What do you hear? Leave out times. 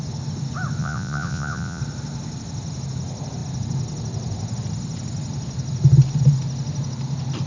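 Crows cawing in quick runs of calls, three bouts.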